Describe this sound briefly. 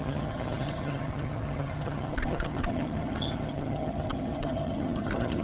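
Mercedes-Benz Citaro G C2 articulated bus idling while stopped: a steady engine rumble with a faint steady tone above it. Several sharp knocks and clicks come through.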